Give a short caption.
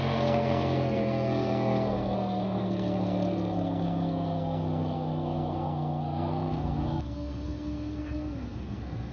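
Speedboat engines running at speed.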